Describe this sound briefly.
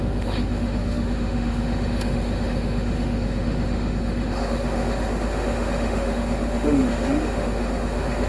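Kobelco SK200 excavator's diesel engine idling with a steady low drone.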